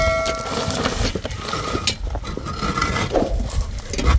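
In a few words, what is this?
cooking pot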